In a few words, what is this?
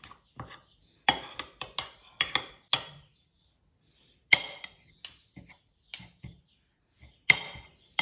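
cutlery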